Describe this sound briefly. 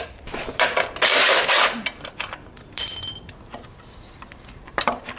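Cordless DeWalt power driver spinning bolts out in two short runs.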